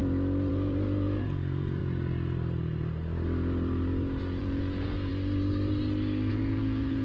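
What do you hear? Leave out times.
Honda CRF110 pit bike's small air-cooled single-cylinder four-stroke engine running hard on a dirt track.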